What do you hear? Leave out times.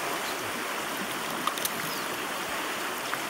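Steady hiss of river water flowing, with a few faint clicks.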